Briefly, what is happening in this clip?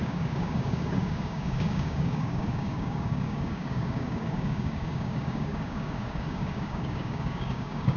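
SANY crawler excavator's diesel engine running steadily with a low rumble while the machine digs and swings.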